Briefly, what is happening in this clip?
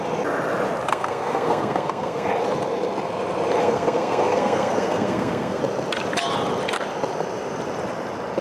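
Skateboard wheels rolling steadily, with a few sharp clacks of the board along the way.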